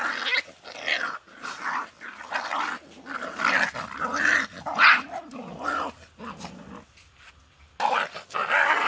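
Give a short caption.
Puppies play-fighting with an adult dog, growling in a rapid string of short growls with occasional barks.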